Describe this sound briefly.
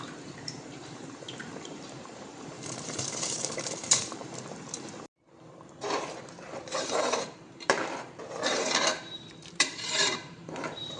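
Rice cooking in a pot of boiling water with a low, even bubbling noise.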